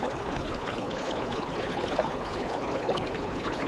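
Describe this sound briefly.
Steady rush of a river flowing past, with faint scraping and dabbing of hands working damp sand.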